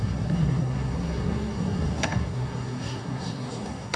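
Metal spoon clinking against a soup bowl while eating: one clink about halfway, then two quick ones near the end, over a low steady background hum.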